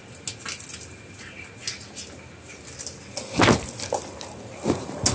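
Mostly quiet, with a few faint clicks, one louder short knock a little over three seconds in, and a few smaller knocks near the end.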